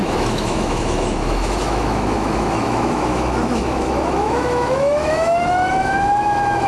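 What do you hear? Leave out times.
Fire rescue squad truck's engine running as it pulls out onto the road.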